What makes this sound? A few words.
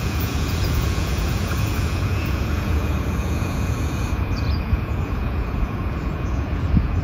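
train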